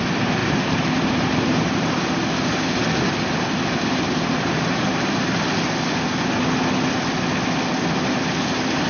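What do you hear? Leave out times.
John Deere S680 combine harvester running steadily as it direct-cuts canola with a MacDon draper header: a steady engine drone under a loud, even machinery hiss.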